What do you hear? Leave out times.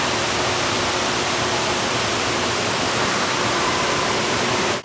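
Steady rush of water pouring from an indoor pool's umbrella-shaped fountain, with a faint steady hum underneath.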